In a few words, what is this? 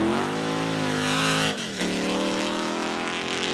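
race car engine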